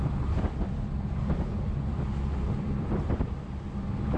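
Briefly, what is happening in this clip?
A motorboat's engine running steadily under way, a constant low hum, with wind on the microphone and water rushing past the hull, and a few faint knocks from the hull meeting the chop.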